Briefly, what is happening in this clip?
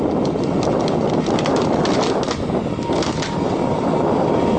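Caterpillar 329E excavator running under hydraulic load as its Dymax HPX21 tree shear grips and cuts a standing tree trunk, with repeated sharp cracks and snaps.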